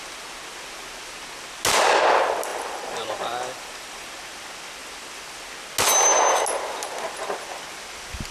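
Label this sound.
pistol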